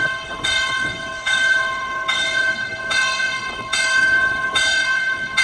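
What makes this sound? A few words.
bell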